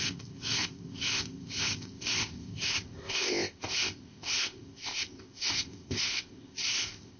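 Rhythmic scraping and scratching in dry sandy soil, about two strokes a second, as the ground is worked to dig out potatoes. One stroke about halfway through is louder than the rest. A faint low hum stops about a third of the way in.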